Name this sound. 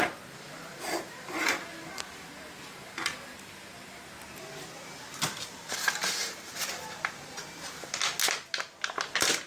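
plastic bottle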